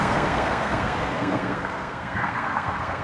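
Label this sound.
traffic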